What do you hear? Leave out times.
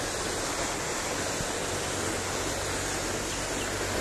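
Steady rush of a nearby waterfall: an even, unbroken hiss of falling water.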